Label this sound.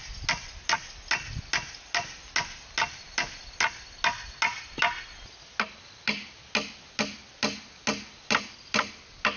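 saw and hammer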